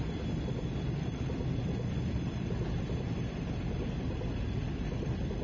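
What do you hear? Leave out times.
Trains rolling through a railway yard: container flat wagons passing close by with a steady wheel-on-rail rumble.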